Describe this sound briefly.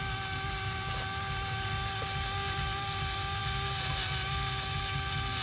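Small electric motor and plastic gears of a DIY toy RC tractor, running with a steady whine over a gear rattle.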